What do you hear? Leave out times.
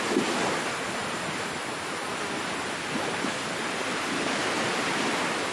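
Sea surf washing onto a beach: a steady rush of noise that swells and eases slowly, with no clear break between waves.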